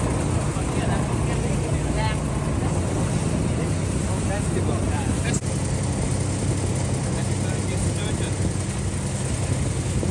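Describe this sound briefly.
Motorized tourist boat under way, its engine running steadily, with wind buffeting the microphone and water rushing past the hull.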